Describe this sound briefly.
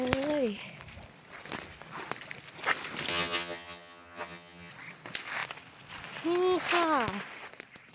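Footsteps rustling through dry fallen leaves on a forest floor.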